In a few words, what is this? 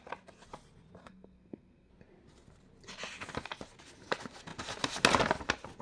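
paper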